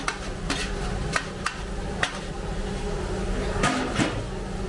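A metal ladle clanks and scrapes against a large iron kadai as cooked rice is stirred and tossed into vegetables. About eight sharp, irregular clanks sound over a steady low rumble, and the two loudest come near the end.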